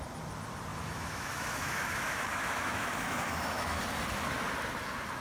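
A passing vehicle, a broad hiss of tyre and road noise that swells over a couple of seconds and fades away. A brief thump comes near the end.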